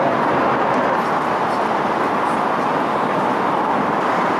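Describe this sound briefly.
Steady road traffic noise, an even rush of passing vehicles with no single engine standing out.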